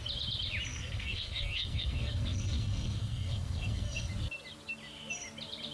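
Dawn chorus of birdsong: many small birds chirping and twittering at once, over a low background rumble that stops about two-thirds of the way through.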